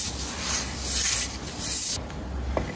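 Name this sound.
handling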